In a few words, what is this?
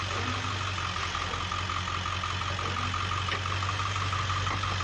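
truck engine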